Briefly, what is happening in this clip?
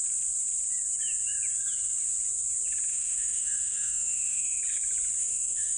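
A dense chorus of crickets makes a steady, high-pitched trill without a break. Over it, birds call again and again in short phrases, some with falling whistled notes.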